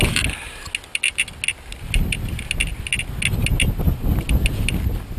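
A long wooden binding rod being picked up and worked in along the stakes of a laid hedge: wood scraping and rustling against twigs and stakes, with many sharp clicks and snaps over a low rumble.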